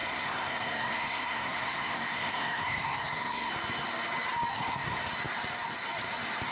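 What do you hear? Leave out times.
Sawmill band saw running and cutting lengthwise through a debarked meranti log.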